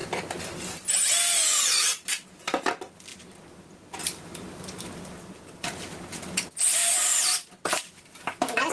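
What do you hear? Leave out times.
Cordless drill driving 1 5/8-inch star-head deck screws into plywood framing.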